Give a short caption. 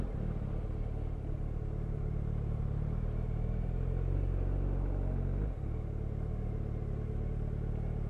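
Yamaha FZ1N motorcycle's inline-four engine running steadily at low revs while the bike rolls slowly between lanes of stopped traffic.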